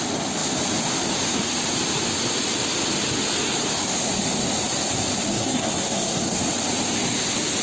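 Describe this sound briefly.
Steady rushing of a waterfall plunging into a shallow rocky pool, with the stream running from it over stones.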